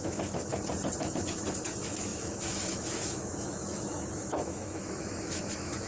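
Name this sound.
dough handling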